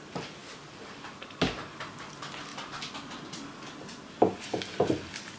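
A spatula folding thick crab dip in a bowl: quiet stirring and scraping, with a few light knocks of the spatula against the bowl, the sharpest about a second in and a small cluster near the end.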